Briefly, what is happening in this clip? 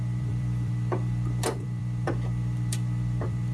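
Steady low electrical hum from bench equipment, with a few light clicks of metal tools touching the circuit board.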